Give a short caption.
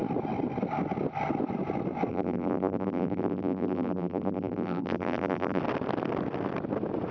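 Chevrolet Camaro's engine running steadily as the car drives off, its note fading as it moves away.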